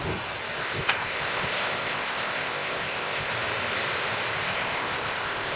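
Steady rushing hiss of a lake fountain's jet spraying up and splashing back down onto the water. A brief low rumble right at the start.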